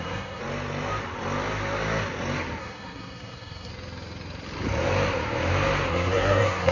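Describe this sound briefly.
Gas-powered backpack leaf blower revving up and down several times over the steady running of a leaf vacuum's engine.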